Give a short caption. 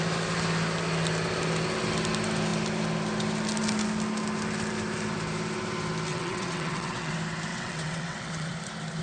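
John Deere tractor's diesel engine running steadily under load, pulling a Köckerling Allrounder stubble cultivator, with crackling of crop stubble and soil being worked by the tines and rollers.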